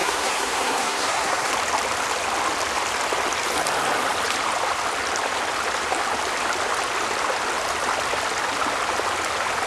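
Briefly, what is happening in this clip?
Creek water running over a shallow riffle, a steady rushing.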